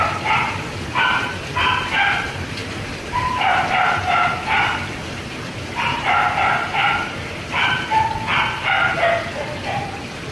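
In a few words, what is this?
dog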